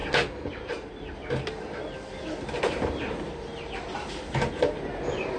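Kitchen knife slicing a red chili on a plastic cutting board: one sharp knock about a third of a second in, then a few lighter knocks of the blade hitting the board. Birds chirp faintly in the background.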